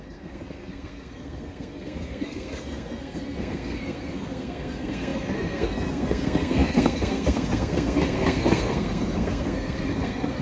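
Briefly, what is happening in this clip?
Long freight train of boxcars and tank cars rolling past at speed: a heavy steady rumble of wheels on rail.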